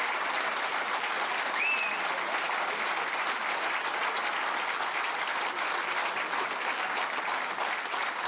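Large crowd clapping steadily, with a single short high call rising above the applause about one and a half seconds in and the clapping swelling a little near the end.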